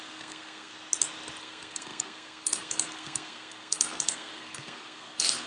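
Computer mouse and keyboard clicks in small clusters, about five bursts a second or so apart, over a faint steady hum.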